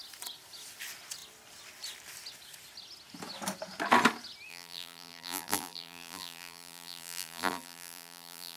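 A steel spade cutting into lawn turf and soil. The loudest crunching scrape comes about four seconds in, then a couple of sharp knocks and another short scrape near the end. Birds chirp faintly in the background.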